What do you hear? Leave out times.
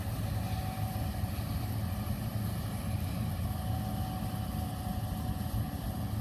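Gleaner S67 combine harvester running steadily while harvesting soybeans: an even engine and machinery drone with a thin steady whine above it.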